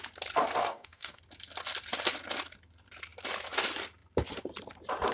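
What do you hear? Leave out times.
Clear plastic bags of Lego pieces crinkling in irregular bursts as hands rummage through the opened box.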